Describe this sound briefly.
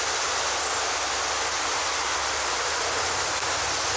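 Steady rushing hiss over a faint low drone from a distant narrow-gauge Lxd2 diesel locomotive setting off with its train.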